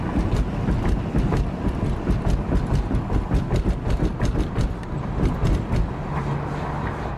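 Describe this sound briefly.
Vehicle road and wind noise from a car moving along a highway.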